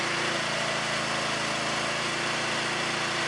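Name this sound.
mower engine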